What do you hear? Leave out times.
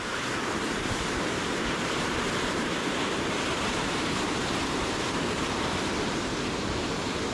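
Ocean surf breaking and washing up a sandy beach, a steady rushing that swells and eases, with wind buffeting the microphone.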